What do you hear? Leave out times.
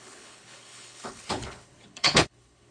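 Papers and a ring binder handled on a desk: rustling page turns and knocks.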